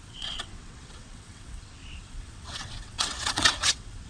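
Palm leaves rustling and crinkling as hands work them, in a short cluster of rustles about three seconds in, over a quiet background.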